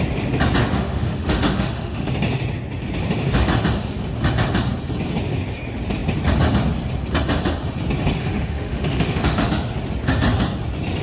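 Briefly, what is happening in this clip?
Freight train of autorack cars rolling past: a steady rumble of steel wheels on rail, with a repeating clickety-clack as the wheelsets cross rail joints.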